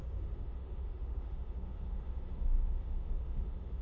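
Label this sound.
car interior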